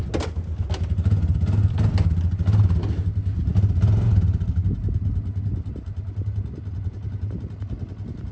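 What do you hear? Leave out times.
Polaris 500 4x4 ATV engine running under throttle as the quad climbs aluminium loading ramps into a pickup bed.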